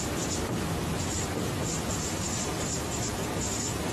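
Marker writing on a whiteboard: a faint run of short, quick pen strokes.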